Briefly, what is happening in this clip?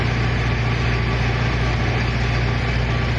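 Ursus C-360 tractor's four-cylinder diesel engine running steadily under load.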